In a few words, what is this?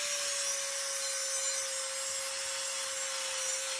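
angle grinder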